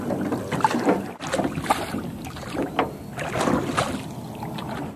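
Canoe on the water: paddle splashes and irregular knocks and bumps as people move in the boat.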